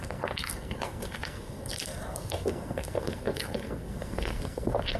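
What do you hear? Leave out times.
Close-miked eating sounds of a person eating chocolate ice cream from a spoon: a steady run of small wet clicks, chewing and lip smacks.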